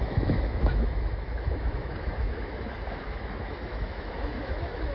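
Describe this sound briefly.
Small waves lapping against the rocks of a jetty, with wind rumbling on the microphone.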